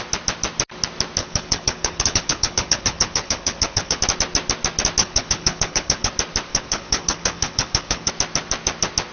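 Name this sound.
bat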